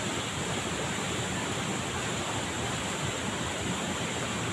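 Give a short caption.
Waterfall pouring steadily into a shallow pool, a constant rush of falling water.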